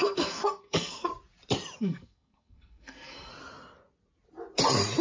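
A woman coughing in two bouts: a run of short coughs at the start, a breath between, and a second run of coughs about five seconds in.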